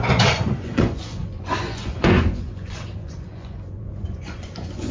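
Several knocks and clatters as a plate is taken out of a low kitchen cupboard, the loudest knock, the cupboard door shutting, coming a little over two seconds in.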